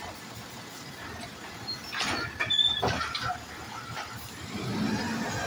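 Garbage truck's automated side-loader arm lowering an emptied wheeled cart, with several clanks and knocks as the cart is shaken and set back down over the truck's running engine. Near the end the engine grows louder as the truck pulls away.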